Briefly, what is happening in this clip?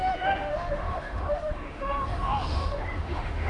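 Distant, unintelligible shouts and calls of football players across the pitch, coming in short scattered bursts. A low rumble of wind on the microphone runs underneath.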